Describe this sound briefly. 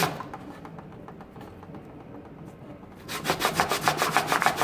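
Raw beetroot being grated on a metal box grater.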